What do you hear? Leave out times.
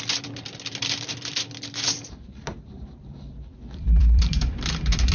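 A damp sponge wiping and a rubber brayer inking an aluminum foil kitchen lithography plate: repeated short strokes.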